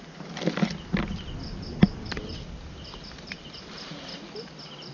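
Night insects chirping in rapid repeated trains, steady throughout. Over them come a few knocks and scrapes of someone scrambling over rock, the sharpest about two seconds in.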